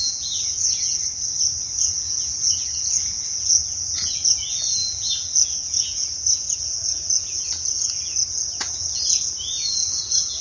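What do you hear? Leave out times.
Ambient insects trilling steadily at a high pitch, with scattered short, falling bird chirps and a low hum underneath.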